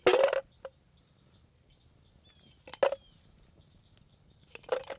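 Broken pieces of candle wax dropped into a stainless steel paint can: three short clunks, a couple of seconds apart, the first the loudest.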